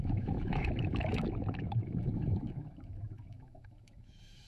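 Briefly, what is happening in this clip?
Diver breathing underwater through a regulator.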